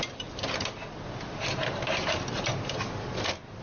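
Sheet-metal PCIe riser assembly of a Cisco UCS C240 M3 server clicking and knocking against the chassis as it is lowered and pressed into its motherboard slots: a series of irregular clicks, the loudest about three and a half seconds in.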